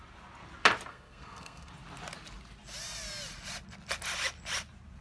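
Handling noises from the opened septic air pump's plastic and metal parts: a sharp click about half a second in, a brief wavering squeak a couple of seconds later, then three short knocks.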